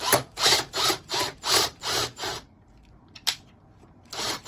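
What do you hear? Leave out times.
Ryobi cordless drill/driver turning a flexible shaft extension.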